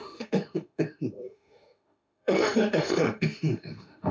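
A man coughing: a run of short coughs at the start, then a louder coughing fit about two and a half seconds in.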